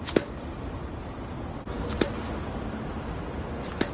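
Tennis ball struck with a racket on a low forehand side-spin hook shot: a sharp crack about a third of a second in, then a second, fainter impact about two seconds in, over a steady low background hum.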